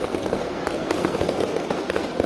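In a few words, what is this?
fireworks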